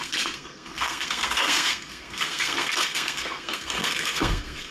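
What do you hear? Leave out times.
Plastic meat packaging crinkling and rustling in irregular bursts as ground veal is scraped out of its plastic tray into a stainless steel mixing bowl.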